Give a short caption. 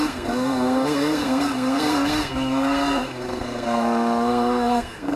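Yamaha YZ80 dirt bike's two-stroke single-cylinder engine revving hard under riding load, its pitch rising and falling as the throttle is worked.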